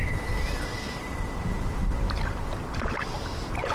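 Hooked wild brown trout thrashing and splashing at the water's surface while being played on a fly rod, a few sharp splashes about three seconds in and near the end.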